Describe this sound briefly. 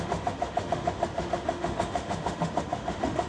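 An old tractor engine running steadily, with an even, rapid firing beat.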